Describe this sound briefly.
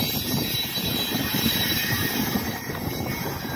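Freight train cars rolling past on the tracks: a steady rumble of steel wheels on rail.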